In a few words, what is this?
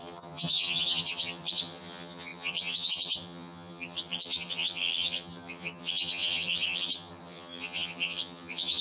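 goldfinch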